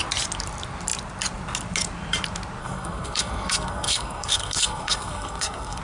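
Plastic spoons scraping and clicking against metal mess-kit pans as tortellini in tomato sauce is stirred and scooped, in irregular sharp clicks and short scrapes.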